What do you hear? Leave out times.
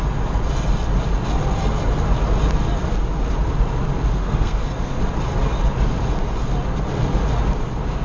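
Steady road noise of a car travelling at highway speed, heard from inside the cabin: tyre and engine rumble, deepest and loudest in the low bass.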